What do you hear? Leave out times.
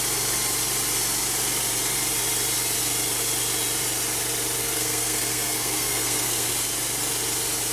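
Engine of a homemade band sawmill running steadily under load while the band blade cuts lengthwise through a spruce cant, a continuous mechanical drone with no breaks.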